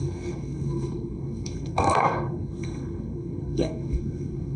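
Handling noise from a corded hair-styling tool worked through the hair, with one sharp clack about two seconds in over a low steady hum.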